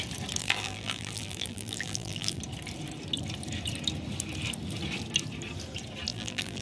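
Water dripping and splashing in small, irregular ticks over a low steady rumble.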